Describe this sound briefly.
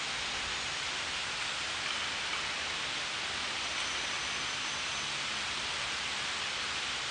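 Electric wall fan running: a steady hiss of moving air with a faint low hum underneath.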